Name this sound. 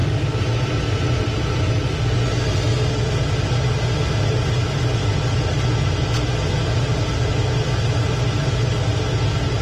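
blower fan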